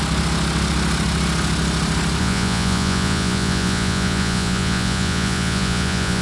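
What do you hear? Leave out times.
Bitimec Wash-Bots truck wash machine running with a steady, even engine drone as its brush unit works along the side of a semi-trailer.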